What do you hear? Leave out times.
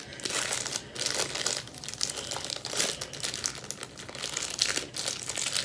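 Crinkling of a small clear plastic parts bag being handled in the hands, an irregular run of sharp crackles.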